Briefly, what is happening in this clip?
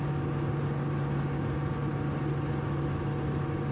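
Tractor engine running at a steady speed, a constant low drone with a thin steady whine on top and no change in pitch throughout.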